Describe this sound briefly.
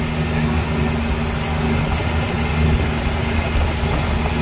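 Fishing boat's engine running steadily, a low hum under a hiss of wind and water.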